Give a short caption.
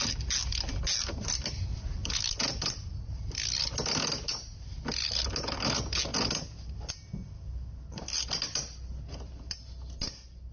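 Hand socket ratchet clicking in repeated short bursts as 13 mm strut-top nuts are run down and tightened.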